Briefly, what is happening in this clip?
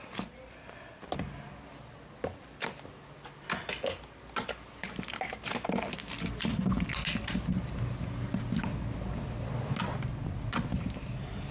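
Slime being squeezed and stretched by hand, making irregular sticky clicks, pops and crackles.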